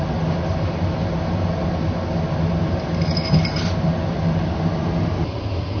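Water boiling in a small saucepan, with a brief glassy clink a little after three seconds as beetroot macaroni are tipped into it from a drinking glass.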